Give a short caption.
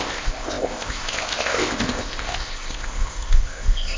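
Wading through a stream in waders.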